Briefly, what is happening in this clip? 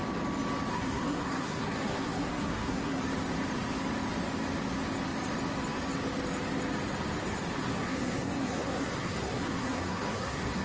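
TCM automatic horizontal hydraulic baler and its feed conveyor running steadily, with a constant motor and hydraulic-pump hum over mechanical noise.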